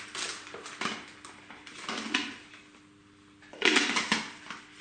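Clear plastic packaging bag crinkling and rustling as a spray gun is unwrapped by hand, in irregular bursts with the loudest crinkling about four seconds in.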